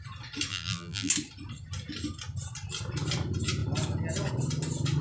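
Light clicks and rattles of hands working the spark plug cap and cable on a Bajaj RE auto-rickshaw engine. Under them an engine hums, growing louder about three seconds in.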